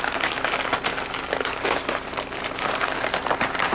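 Plastic and foil packaging crinkling in irregular, soft crackles as a bag of freeze-dried chicken is worked down into a silver Mylar bag.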